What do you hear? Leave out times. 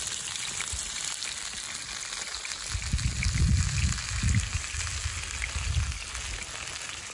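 Meat sizzling in a grill pan over campfire embers: a steady hissing sizzle with fine crackles.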